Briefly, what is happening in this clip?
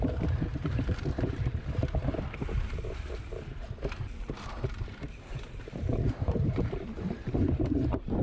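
Mountain bike being ridden along a dirt singletrack: wind buffeting the camera microphone over a low rumble of tyres on the dirt, with frequent rattling and clatter from the bike over bumps.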